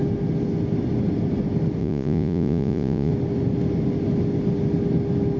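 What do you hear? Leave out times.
Cabin noise inside an Airbus A320-232 airliner coming in to land: a steady rush of airflow with the drone of its IAE V2500 engines, and a steady hum over the low rumble.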